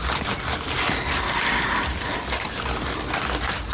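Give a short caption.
A palm rubbing and smoothing tissue paper onto a gel printing plate, with many small, irregular crackles and rustles of the thin paper.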